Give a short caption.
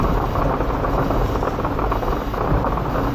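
Toyota Land Cruiser FZJ80 rolling slowly over a rocky dirt track, heard from inside the cab: a steady crackle of tyres on gravel and cabin rattle.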